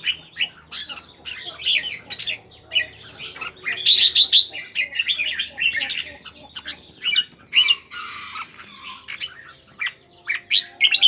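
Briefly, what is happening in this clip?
Red-whiskered bulbul giving rapid, chattering kek-kek calls, with several louder bursts.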